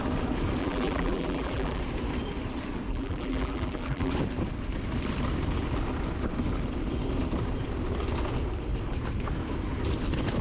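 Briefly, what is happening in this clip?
Evil Wreckoning LS mountain bike riding a dirt trail: steady rolling rush of tyres on the ground with continual rattling and clatter from the bike over rough terrain.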